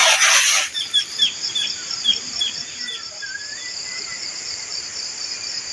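After about a second of loud hissing noise, outdoor garden ambience: a steady high insect buzz with an even pulse, birds chirping over it, first a quick run of short falling chirps and then a wavering call.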